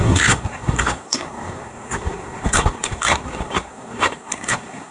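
Someone chewing bites of raw cucumber cubes: about a dozen sharp, crisp crunches at an irregular pace, the loudest about half a second in.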